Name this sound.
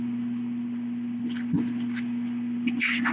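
clicks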